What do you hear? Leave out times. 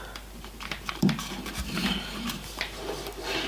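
Handling noise from an all-in-one liquid CPU cooler being moved about on a table: scattered clicks and rustles of its pump block, tubes and radiator.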